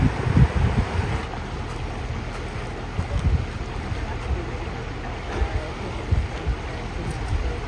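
River water pouring steadily over the lip of a flooded causeway, with irregular gusts of wind buffeting the microphone.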